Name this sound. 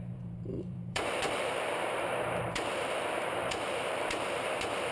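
pistol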